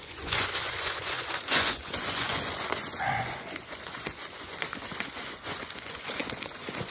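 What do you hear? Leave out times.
Dry leaf litter rustling and crackling as a hand works among the leaves around a large porcino mushroom.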